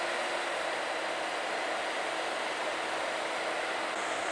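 Hair dryer running steadily, blowing through a plastic spiral wave-making diffuser attachment: an even rush of air with a faint steady tone in it.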